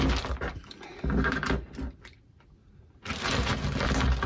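Clear plastic zip bag crinkling and rustling in the hands as it is opened and handled, in irregular bursts. About two seconds in, the sound cuts out completely for around a second, then the rustling resumes.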